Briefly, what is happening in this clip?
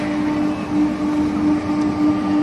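Steady machine hum.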